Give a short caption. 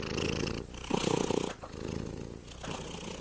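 Domestic cat purring steadily.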